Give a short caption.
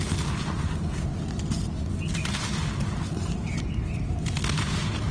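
Blocks of dry red dirt crumbling in the hands, with loose earth sifting and pouring through the fingers.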